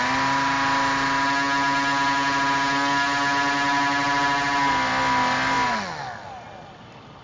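Converted RC airplane's electric motor and propeller driving it as a boat, running at a steady high whine. About five seconds in, the motor spins down, its pitch falling until it stops.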